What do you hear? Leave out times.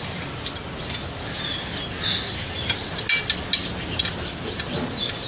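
Sharp metallic clicks and clinks as the steel ring clamp of a solar insect-trap stand is bolted onto its pole.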